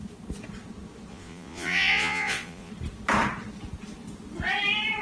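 Domestic cats meowing twice, each a drawn-out meow that rises and falls in pitch, begging at their owner's feet for food. A short sharp clack, the loudest sound, falls between the two meows.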